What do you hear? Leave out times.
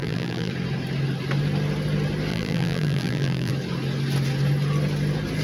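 Vehicle engine running at a steady pitch while driving.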